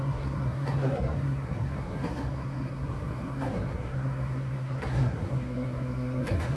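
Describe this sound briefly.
Running noise inside a 115 series electric train.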